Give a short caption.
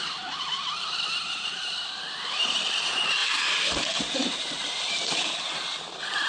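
Traxxas Slash 4x4 RC truck driving hard on a dirt track, heard from on board: its electric motor and gears whine, rising and falling in pitch with the throttle, over a hiss of tyres on loose dirt.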